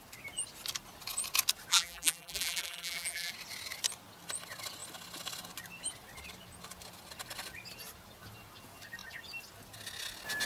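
Utility-knife blade scraping old gasket residue off the deck of a Toyota 1KZ-TE diesel engine block in short, repeated scraping strokes, busiest near the end. A few faint bird chirps are heard in the first half.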